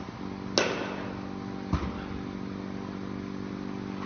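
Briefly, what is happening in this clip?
Steady machine hum in a batting cage.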